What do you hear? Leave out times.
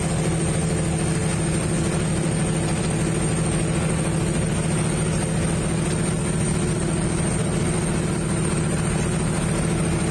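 Fishing boat's engine running steadily under way, a loud even drone that does not change, with the rush of the wake mixed in.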